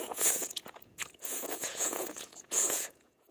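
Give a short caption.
Close-miked chewing of stir-fried yellow noodles: wet mouth sounds in irregular bursts with short pauses between them.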